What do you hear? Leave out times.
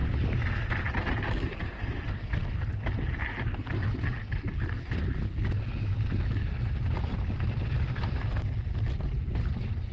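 Wind buffeting a helmet- or bike-mounted action camera's microphone during a mountain-bike descent on a dirt trail, with frequent clicks and rattles from the bike and tyres over rough ground.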